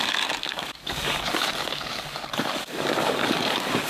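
Rustling of nylon outdoor gear as a backpack is packed and a down sleeping bag is handled, with shuffling steps on gravel.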